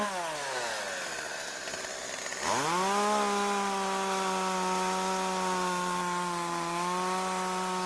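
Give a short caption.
Small two-stroke petrol chainsaw running at high revs while cutting pecan limbs.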